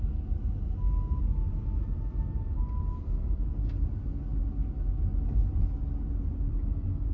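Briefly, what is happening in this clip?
Steady low rumble of a car driving on a paved city street, heard from inside the cabin: engine and road noise.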